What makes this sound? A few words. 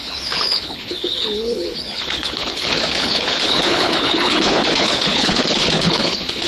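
pigeon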